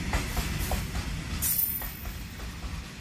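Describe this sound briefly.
An Indian Railways freight train of covered box wagons passes close by at speed.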